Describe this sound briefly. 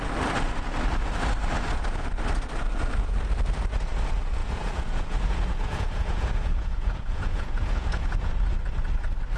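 Engine of a vintage Fordson tractor running steadily under load as it pulls a mounted plough through the soil, with a constant low rumble.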